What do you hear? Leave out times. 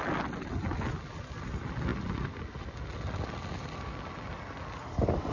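Wind buffeting the microphone on a Yamaha motorcycle riding along a road, with engine and road noise underneath.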